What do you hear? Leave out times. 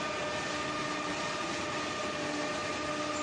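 Electric-driven 4 m³ TMR feed mixer running steadily while mixing feed: a continuous motor-and-gearbox hum with a steady whine over the rumble of the mixing.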